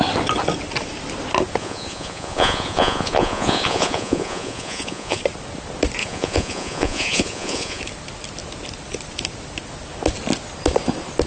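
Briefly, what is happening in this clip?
Hatchet knocking into a green branch on a wooden chopping block, splitting it lengthwise in half.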